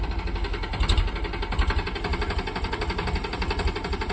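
Powertrac Euro 50 tractor's diesel engine running steadily under load as it pulls a seed drill through the field, with a fast, even chug.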